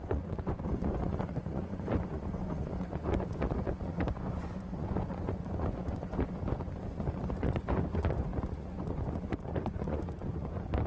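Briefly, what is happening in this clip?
Wind buffeting the microphone of a moving open-top MG TD roadster, irregular and gusty, over the steady low drone of its four-cylinder engine.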